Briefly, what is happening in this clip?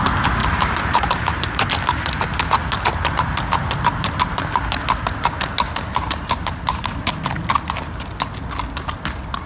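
Hoofbeats of a gaited horse, a steady clip-clop in a quick, even rhythm.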